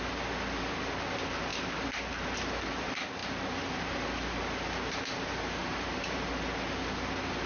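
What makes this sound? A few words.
bar clamps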